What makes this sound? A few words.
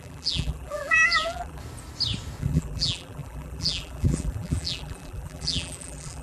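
cat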